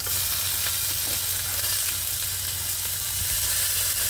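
Beef steaks sizzling on a hot grill pan; the sizzle jumps louder just after the start as a steak is laid onto the pan with tongs, then holds steady.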